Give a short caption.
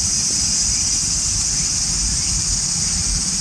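A steady, high-pitched drone of a summer insect chorus, with low rumble underneath.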